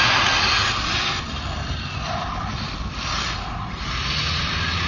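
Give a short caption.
1/8-scale RC buggy's 1900 kV brushless motor on 4S being driven hard on concrete: a motor whine that rises and falls with throttle over the rush of tyres on the pavement, with repeated sharp surges as it accelerates.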